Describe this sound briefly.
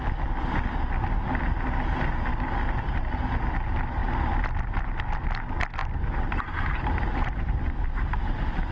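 Steady wind rush and road rumble on a bicycle-mounted camera's microphone while riding, with scattered clicks and knocks from bumps in the lane. Car traffic runs alongside.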